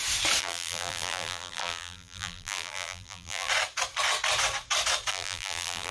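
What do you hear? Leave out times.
Scissors snipping through a sheet of red paper: a quick, irregular series of crisp cuts.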